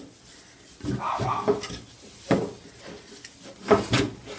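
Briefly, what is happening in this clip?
Cinch cords being handled and beaten down tight against the buckle on a wooden cinch weaving frame.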